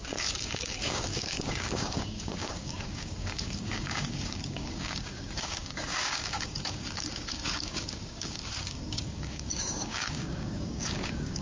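Irregular handling noise: scrapes, clicks and crunching of grit as a black plastic pipe joint and hand tools are worked on sandy, gravelly ground, with one sharp click about five seconds in.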